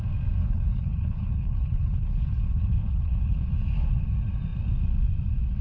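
Motorcycle being ridden at a steady pace, its engine running under a heavy, steady wind rumble on the microphone.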